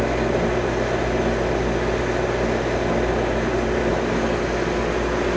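Steady low hum with a faint hiss and no changes: room tone, with no brush strokes audible.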